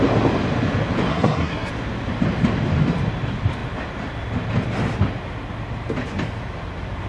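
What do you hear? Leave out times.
KiHa 40 diesel railcar pulling away, its diesel engine running under power while its wheels knock and clatter over rail joints and points. The sound fades gradually as it moves off.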